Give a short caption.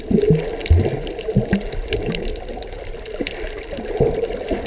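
Muffled splashing and bubbling of a swimmer's strokes, heard underwater through a GoPro's waterproof housing, with a few sharp thumps.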